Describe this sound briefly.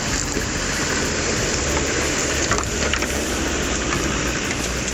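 Land Rover Discovery II off-roader crawling past over a rocky track.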